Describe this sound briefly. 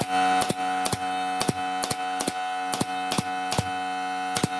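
Pneumatic brad nailer firing brads through wooden slats into a bench frame.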